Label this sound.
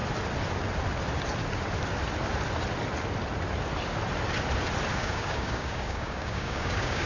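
noise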